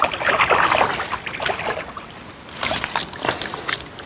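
Water splashing and sloshing in two irregular spells as a hooked fish is drawn into a landing net at the water's edge.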